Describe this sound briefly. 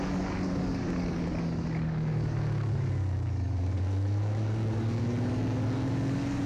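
Snowmobile engine running at speed.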